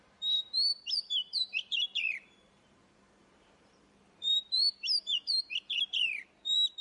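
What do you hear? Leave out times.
Oriental magpie-robin singing.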